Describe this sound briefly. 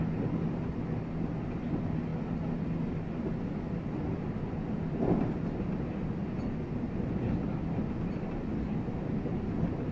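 JR West 225 series electric multiple unit running at a steady speed, heard from inside the car: a continuous rumble of wheels on rail with a low steady hum, and a few single knocks from the track.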